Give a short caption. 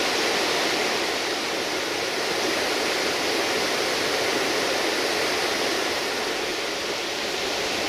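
Steady rushing of a river.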